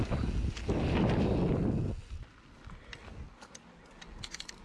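Wind buffeting an action-camera microphone over the rumble of a Canyon Torque mountain bike rolling on dirt. A little over two seconds in it drops off to quieter rolling with scattered light clicks.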